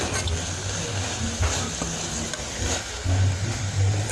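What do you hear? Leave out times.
Metal spoon stirring leafy greens and potatoes in a steaming aluminium cooking pot, with scattered knocks and scrapes of the spoon against the pot over a steady hiss of the pot cooking.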